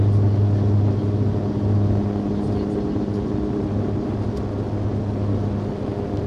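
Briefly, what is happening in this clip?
Bombardier Q400 turboprop heard from inside the cabin: the Pratt & Whitney PW150A engine and propeller give a loud, steady drone with a strong low hum.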